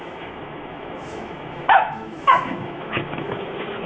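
Small dog barking in play: two short, loud barks about half a second apart, then a fainter third one.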